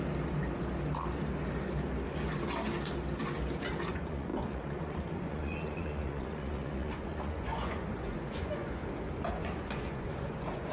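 Onion-tomato masala bubbling and sizzling in oil in an aluminium pressure cooker pot, with scattered light clicks of a metal ladle against the pot.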